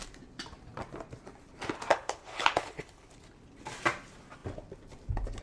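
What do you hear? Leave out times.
Plastic wrapping on sports-card boxes and packs crinkling and tearing as it is unwrapped and handled, in irregular bursts.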